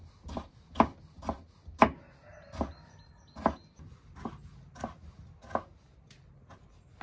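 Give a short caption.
Knife chopping vegetables on a wooden cutting board.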